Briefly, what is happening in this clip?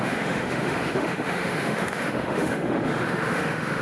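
Wind rushing over the microphone with the engine and road noise of a moving motorbike, steady throughout.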